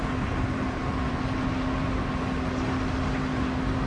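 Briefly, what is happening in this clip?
Wind rumbling on the microphone outdoors.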